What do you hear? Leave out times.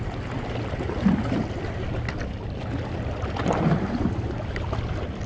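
Steady wind and water noise around a small fishing boat with a constant low hum, and scattered light clicks as a spinning reel is handled close to the microphone.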